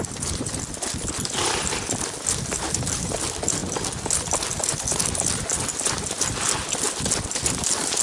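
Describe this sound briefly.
Horses' hooves clip-clopping at a trot on a dirt trail, a fast, continuous patter of hoofbeats over a low rumble.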